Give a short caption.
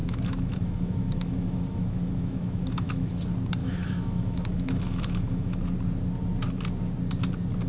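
Computer keyboard being typed on in short scattered runs of key clicks, over a steady low hum.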